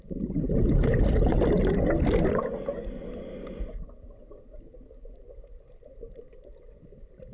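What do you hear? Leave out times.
Scuba diver breathing through a regulator underwater.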